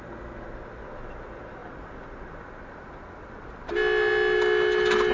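Car driving with steady road noise, then a two-tone car horn blaring for under two seconds starting about three and a half seconds in, cut off near the end by a single loud bang of a collision with an SUV pulling across in front.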